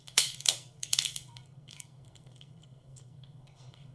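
King crab shell cracking as it is broken apart by hand. There are a few loud, sharp cracks in the first second and a half, then small crackles and clicks as the pieces are picked apart.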